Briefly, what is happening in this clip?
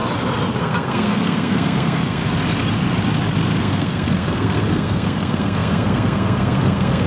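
Studebaker M29 Weasel's six-cylinder engine driving the tracked vehicle across a field.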